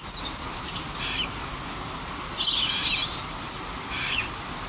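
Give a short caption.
Birdsong: several birds chirping and trilling.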